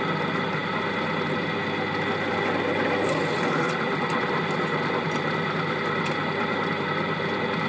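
Benchtop drill press motor running with a steady hum and whine while the bit is fed down into a small metal part held in a vise. A few faint clicks come through in the middle.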